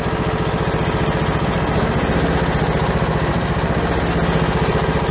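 Bobcat 530 skid steer's engine running steadily, with an even, fast pulse.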